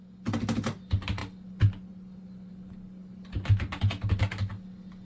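Typing on a computer keyboard: quick runs of keystrokes, a gap of about a second and a half in the middle, then another fast run, over a steady low hum.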